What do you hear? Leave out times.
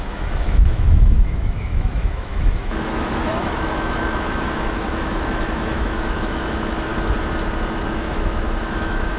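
Outdoor ambience with wind buffeting the microphone in gusts and a general traffic rumble.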